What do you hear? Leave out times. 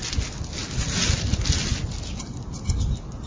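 Clear plastic glove crinkling and rustling in quick crackles as a gloved hand handles and rubs a whole raw fish.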